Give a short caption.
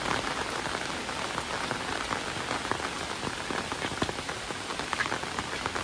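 Heavy rain falling steadily, with many close drops heard as sharp ticks.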